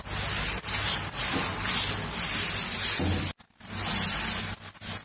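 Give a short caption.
Wooden rolling pin rolling naan dough on a floured wooden board: repeated rubbing with light knocks, over a steady background hiss and low hum.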